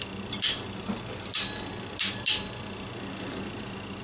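Ratcheting wire crimper clicking shut on an insulated crimp terminal: four sharp metallic clicks over about two seconds, the last two close together.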